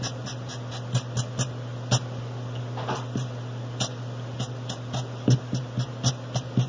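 Black felt-tip marker flicking quick short strokes onto paper, a string of soft, irregular ticks a few times a second.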